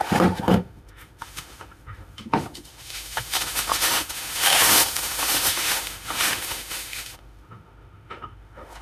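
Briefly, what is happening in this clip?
Cardboard box of chocolate eggs being torn open and handled: cardboard tearing and flaps scraping, with scattered sharp clicks and knocks.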